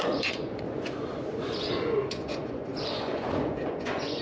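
A small plastic bag of bolts crinkling and rattling in the hand, with sharp crackles about a quarter and half a second in. A bird coos faintly in the background.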